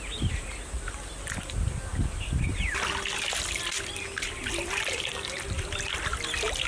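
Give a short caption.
Shallow stream water splashing and trickling as leafy greens are rinsed in a bamboo basket dipped in the water.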